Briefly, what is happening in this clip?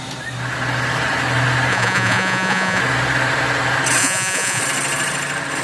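A belt-driven metal lathe running, its cutting tool facing a spinning metal disc blank: a steady machine hum mixed with the hiss of the cut.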